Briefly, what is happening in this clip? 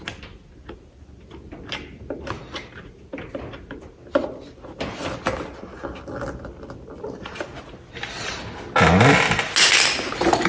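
A fabric door storage bag being handled and fitted into a plastic UTV door panel: soft rustling and light clicks.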